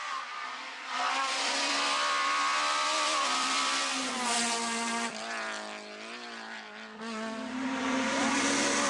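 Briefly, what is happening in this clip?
Honda Civic race car's four-cylinder engine revving hard, its pitch climbing and dropping again and again through gear changes and braking for hairpins, with tyres squealing.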